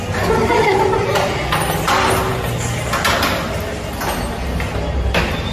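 Indistinct voices in the background, with a few sharp knocks or thuds at irregular intervals, the loudest a little over one and a half seconds in.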